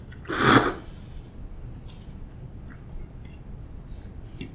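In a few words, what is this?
noodle slurping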